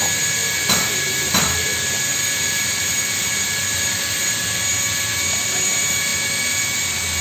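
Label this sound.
machine hum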